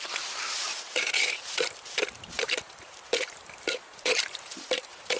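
Blue plastic scoop knocking and scraping at slush ice in a water-filled ice hole, clearing it out. About a dozen sharp knocks, roughly two a second, starting about half a second in.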